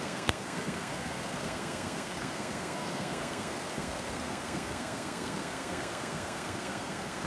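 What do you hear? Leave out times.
Steady rush of muddy floodwater running down a street, with rain, heard from inside a car.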